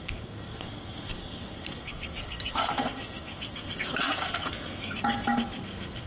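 Trickling, running water with scattered short chirps, and a fast, even ticking that starts about one and a half seconds in.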